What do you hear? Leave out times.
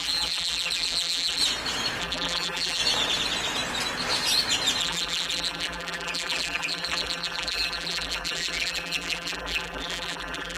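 Many birds chirping and calling at once, a dense run of short, overlapping high calls with an occasional short rising whistle.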